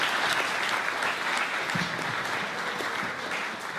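Audience applauding at the end of a speech: a dense, steady clapping.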